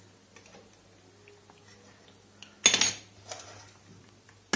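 Two sharp clacks of small hard torch parts knocking on a wooden tabletop, about three seconds in and again near the end, each with a brief ring, with faint handling noise between.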